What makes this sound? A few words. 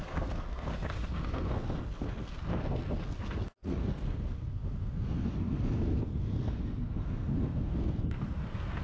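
wind noise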